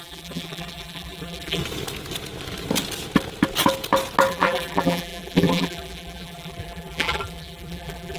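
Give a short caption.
Wood knocking while a kindling fire is fed.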